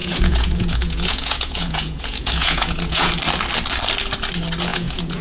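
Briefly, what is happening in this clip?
A 2015 Panini Crown Royale football card pack being torn open by hand.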